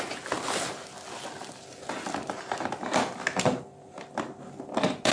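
Cardboard packaging and plastic crinkling and scraping as a large hollow plastic Hulkbuster action figure is worked out of its box, with scattered knocks and clicks; the loudest knock comes near the end.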